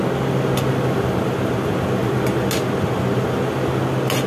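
Mango fritters deep-frying in hot oil in a kadai: a steady sizzle over a low hum, with a slotted frying spoon clicking against the pan three times.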